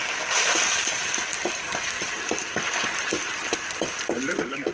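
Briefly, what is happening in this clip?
Metal ladle stirring in a metal pan over a wood fire, knocking against the pan.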